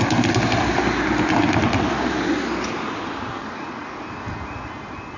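A car drives over the level crossing, its tyres knocking several times on the rails. As it fades, the crossing's warning alarm starts up: a high tone that pulses at an even pace.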